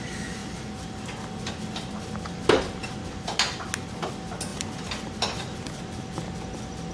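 Scattered metallic clinks and knocks from an engine hoist's chain and load leveler as it is adjusted, the loudest about two and a half seconds in, over a faint steady hum.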